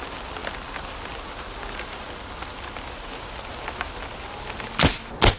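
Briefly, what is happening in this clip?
A Weihrauch HW97K .177 underlever spring air rifle firing.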